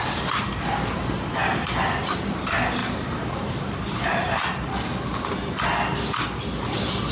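Half a dozen short, sharp clicks or knocks, spaced irregularly over a faint steady background.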